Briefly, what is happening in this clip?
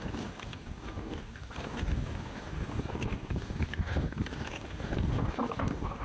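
Wind rushing over the microphone at speed, with the rattle and knocks of a downhill mountain bike on rough ground.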